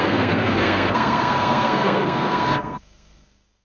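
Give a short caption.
Steady noise of salt purification plant equipment running.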